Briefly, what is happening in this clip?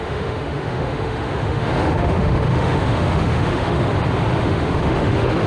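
Ocean surf breaking and washing up a sandy beach.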